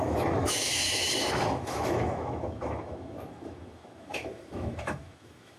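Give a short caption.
Pneumatic doors of a Seibu New 101-series electric train closing.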